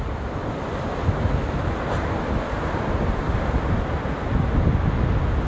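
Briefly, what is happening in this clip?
Ocean surf washing onto a sandy beach, a continuous rushing noise, with wind buffeting the microphone in low, uneven gusts.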